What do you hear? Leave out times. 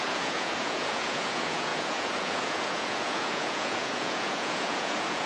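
A woodland creek's waterfall and rapids running high after rain: a steady, full rush of white water over rocks.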